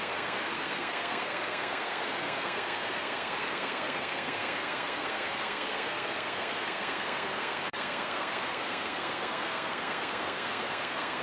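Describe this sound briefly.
Flowing water rushing steadily, with no drips or splashes standing out.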